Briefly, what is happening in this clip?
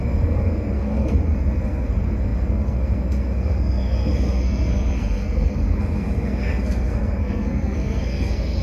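Passenger train running at speed, heard from inside the carriage: a steady low rumble of wheels and running gear on the rails.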